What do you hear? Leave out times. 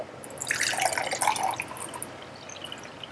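Water poured from a plastic filter pitcher into a drinking glass.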